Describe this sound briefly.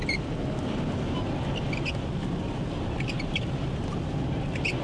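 Small birds chirping in short, high calls scattered through, over a steady low rumble.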